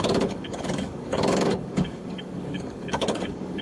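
Honda Brio front seat being slid on its rails, making a few short rattling scrapes about a second apart and one sharp click about two seconds in. It sounds somewhat odd or cheap.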